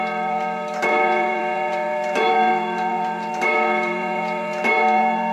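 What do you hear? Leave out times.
Vintage French Morbier clock striking the hour.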